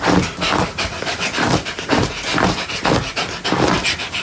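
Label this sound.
dog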